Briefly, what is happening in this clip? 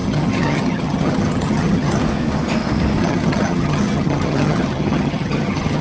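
Vintage passenger train rolling along the track: a steady, loud rumble of wheels and cars with faint scattered clicks.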